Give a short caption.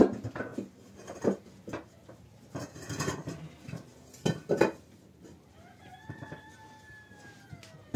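Hollow perforated bricks clinking and knocking against each other as they are set down one by one on a floor of laid bricks. The knocks are sharp and come in irregular bunches with short pauses between.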